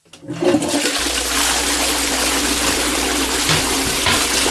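Dual-flush toilet doing a full flush: water starts rushing about half a second in and runs on steadily. Two short knocks sound near the end.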